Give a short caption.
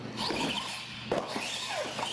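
Radio-controlled solid-axle monster truck's electric motors whining, rising and falling in pitch with the throttle.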